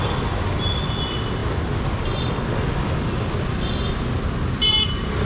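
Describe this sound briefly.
Busy street traffic heard from a moving scooter: a steady low rumble of engines and road noise, with several short vehicle-horn toots.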